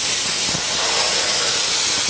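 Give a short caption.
Sodablaster TESI 40 Eco Line blast nozzle spraying baking-soda abrasive on compressed air against weathered wood, a steady, loud hiss as it strips the surface.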